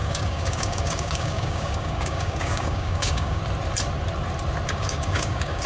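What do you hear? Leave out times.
Plastic courier mailer crinkling and rustling as it is handled and cut open with scissors.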